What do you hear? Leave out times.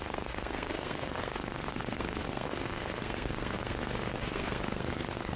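Steady hiss and crackle of an old film soundtrack, with a low steady hum underneath.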